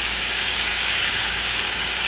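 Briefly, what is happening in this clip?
Airbrush spraying bright red paint: three short puffs of air.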